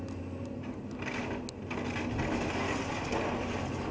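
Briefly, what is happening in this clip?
Hyundai 180LC-7 excavator's diesel engine running steadily while its demolition grapple tears into a timber house.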